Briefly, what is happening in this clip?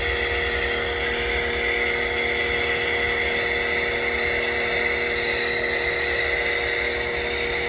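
Pressure washer running steadily with a whine while spraying through a foam cannon.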